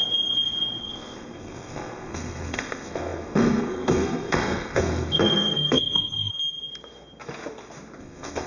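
Smoke alarm sounding a steady high-pitched tone twice, each about a second and a half long, some five seconds apart. Between them comes a run of sharp knocks and thuds, footsteps climbing wooden steps, the first knock the loudest.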